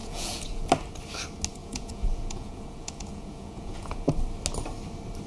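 Scattered clicks and taps on a laptop's keys and touchpad, a few irregular strokes, with a faint steady hum beneath.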